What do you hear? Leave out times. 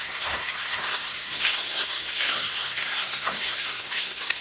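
Chicken drumsticks sizzling in a hot granite-coated pan with onions.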